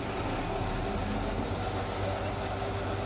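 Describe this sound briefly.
Heavy crane lorry's diesel engine idling steadily.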